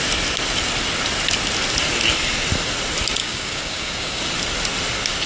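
Wood campfire crackling: a soft steady hiss with about seven sharp pops scattered through.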